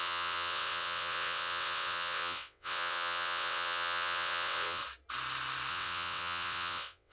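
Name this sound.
electric toothbrush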